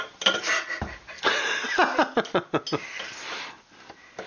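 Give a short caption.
Stainless steel pocket tool's bottle-opener hook clicking and scraping against the crown cap of a glass bottle.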